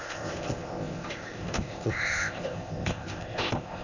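Heavy fish knife chopping into a mackerel tuna on a wooden board: three sharp knocks of the blade striking through into the wood. A crow caws once between the first two chops.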